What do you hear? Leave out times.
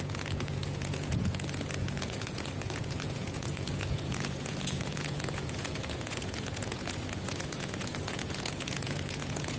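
Heavy rain falling steadily, a dense patter of drops striking glass panes, with a faint low hum underneath.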